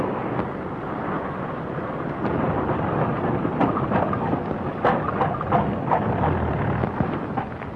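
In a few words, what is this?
gunshot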